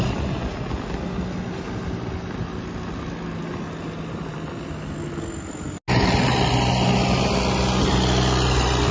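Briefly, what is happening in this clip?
Swaraj 855 FE tractor's three-cylinder diesel engine running steadily under way, heard from a vehicle driving alongside, with road and wind noise.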